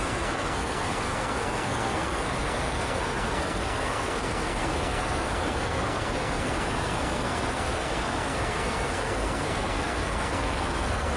Près de la cabane Le Dahu, le bruit du torrent domine, quelques stridulations de sauterelles et criquets émergent ainsi que le tintement aléatoire de cloches de vaches.
France métropolitaine, France, 16 August 2022, ~19:00